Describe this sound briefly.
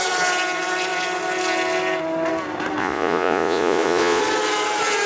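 Several racing sport motorcycles' engines running at high revs as the bikes race past.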